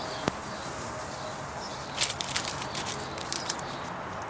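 Painter's tape being pulled slowly off a scratch-built model airplane's painted fuselage: one sharp click about half a second in, then a run of short crackles between about one and a half and three and a half seconds in, and one more near the end.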